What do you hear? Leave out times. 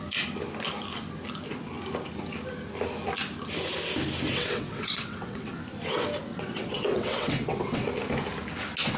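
Eating sounds: chewing and mouth clicks, with fingers working rice on a steel plate and some crunching of fresh green stalks. Many short sharp clicks are scattered throughout, with a couple of longer noisy crunching stretches.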